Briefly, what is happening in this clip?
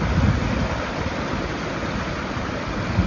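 Mountain river water rushing steadily over a cascade between pools.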